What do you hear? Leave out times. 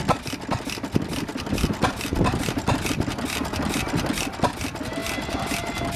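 Vintage stationary engines running, with rapid, evenly spaced knocks.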